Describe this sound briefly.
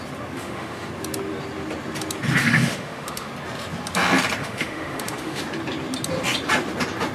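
Scattered light clicks of a computer mouse and keyboard at a desk.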